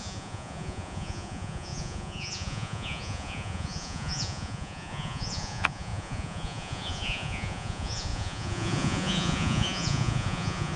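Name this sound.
bird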